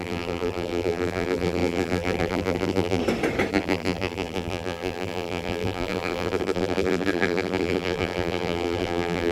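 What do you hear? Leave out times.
Freight train passing, its wagon wheels clattering over the rails.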